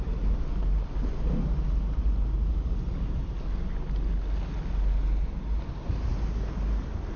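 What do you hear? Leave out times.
Waves washing against shore rocks with wind on the microphone, under the low drone of a fishing ferry boat's engine as the boat backs away.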